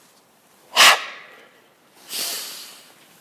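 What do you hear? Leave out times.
Goju Ryu-style breathing during chishi exercises: about nine sharp, forceful exhalations, each short and loud, alternating with longer, softer inhalations, the breath kept in step with the movements.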